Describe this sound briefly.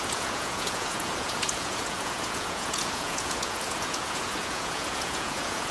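Steady hiss like rain on a surface, with many scattered faint ticks.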